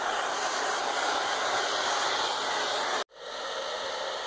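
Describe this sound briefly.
Handheld hair dryer blowing steadily, its airflow making a dense, even rush.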